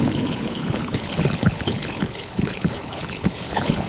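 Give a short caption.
Scott Genius LT 710 Plus mountain bike riding down a rough dirt trail: steady tyre and wind noise with frequent sharp clicks and knocks from the bike over bumps.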